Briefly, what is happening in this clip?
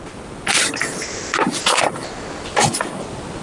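Writing strokes on a tablet touchscreen.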